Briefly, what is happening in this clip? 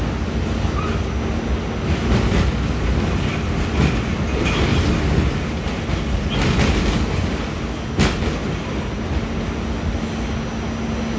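R46 subway car running on the rails, heard from inside: a steady loud rumble of wheels on track with scattered rail clacks.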